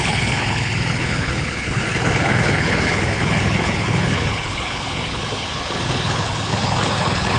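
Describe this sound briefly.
GX2113 electric-motor-driven drum wood chipper and its chip conveyor running, a steady machine hum.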